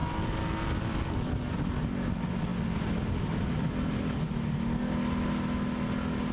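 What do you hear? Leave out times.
A WISSOTA Street Stock dirt-track race car's V8 engine, heard from inside the cockpit, running hard at racing speed.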